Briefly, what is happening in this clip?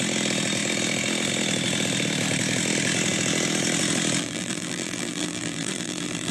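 Two-stroke chainsaw cutting into a large mahogany trunk, its engine pitch dipping and recovering under load.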